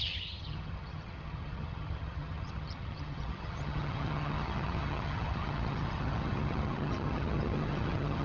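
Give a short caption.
Outdoor nature ambience in three cut-together parts: dense, overlapping birdsong over a steady low rumble.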